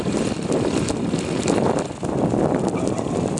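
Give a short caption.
Wind buffeting an exposed camera microphone on a moving vehicle, a steady loud rush with vehicle running and road noise underneath, and a few short clicks.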